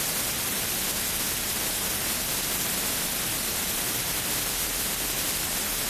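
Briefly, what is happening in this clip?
The jet truck's twin jet engines running steadily, a loud, even rushing noise with no rise or fall.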